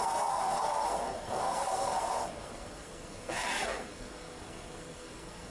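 Melitta CI Touch coffee machine's milk frothing system hissing and spluttering in three spurts: two longer ones back to back, then a short one about halfway through that falls in pitch.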